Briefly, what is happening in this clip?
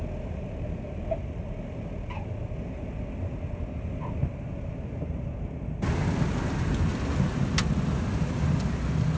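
Cockpit sound of a Britten-Norman BN-2 Islander's twin piston engines droning on final approach, their steady tone fading as power comes back.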